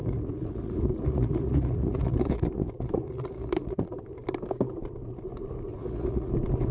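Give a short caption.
Mountain bike being ridden along a dirt trail: a steady rumble of ride noise on the camera, broken by frequent sharp clicks and rattles from the bike over the ground.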